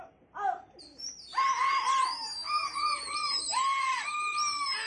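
Two short calls, then from about a second in, shrill whistling with a wavering, gliding pitch over a run of short, high, repeated calls.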